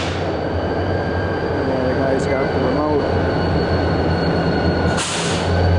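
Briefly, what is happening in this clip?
Union Pacific diesel switch locomotive rumbling as it hauls a cut of cars through the yard under radio remote control, echoing under a bridge, with a steady high whine over the engine.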